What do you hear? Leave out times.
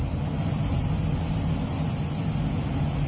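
Compressed-air spray gun hissing steadily as it lays clear coat on a car panel, over a steady low hum.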